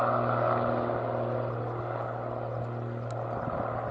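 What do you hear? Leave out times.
Twin-engine propeller trainer aircraft on its takeoff run.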